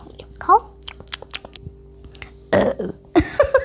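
A burp sound from a child's voice, loud and short, a little under three seconds in and again just after, amid light clicks and taps of small plastic toy dishes and dolls being handled.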